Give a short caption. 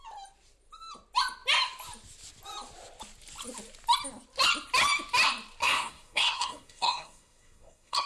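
Several puppies yelping and barking in short, high-pitched yips that come in quick runs of four to seven.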